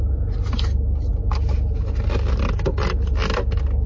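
Handling of an emptied paper takeout cup: several short crinkling scrapes and taps at irregular moments, over a steady low hum.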